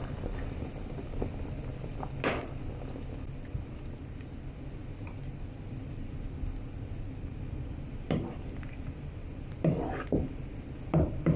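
Pot of borscht simmering with a low, steady bubbling as shredded cabbage is added and stirred in; a sharp knock about two seconds in and several lighter knocks near the end as the spoon strikes the pot.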